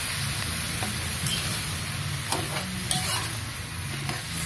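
Noodles with tofu and vegetables sizzling in a wok while a metal spatula stirs and scrapes them against the pan, with a few sharper scrapes in the second half.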